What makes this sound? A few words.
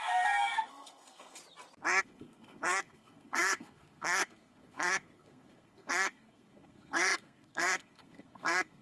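rooster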